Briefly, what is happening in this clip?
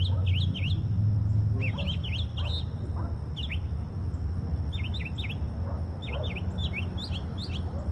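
Northern mockingbird singing.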